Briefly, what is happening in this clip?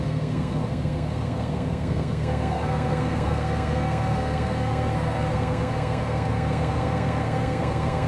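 Mercedes-Benz O 405 G articulated bus's horizontal six-cylinder diesel idling steadily.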